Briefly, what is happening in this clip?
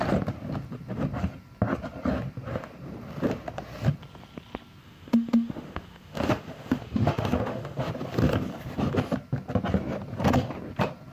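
Scissors cutting and scraping along packing tape on a cardboard shipping box, with irregular clicks, scrapes and cardboard rustling as the box is worked open.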